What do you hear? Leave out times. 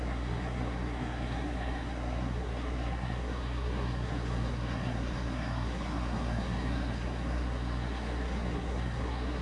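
A steady, unchanging low engine drone, like an engine running at idle.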